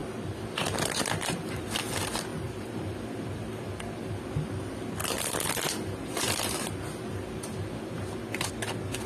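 A deck of oracle cards being shuffled by hand, in several short bursts of cards rustling and riffling against each other. The longest and loudest burst comes about five seconds in, and a few light taps of cards follow near the end.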